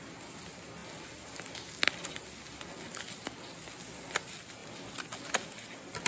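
Plastic packaging wrap crinkling and crackling as it is pulled open by hand, with scattered sharp crackles, the loudest about one and a half seconds in and a quick cluster near the end.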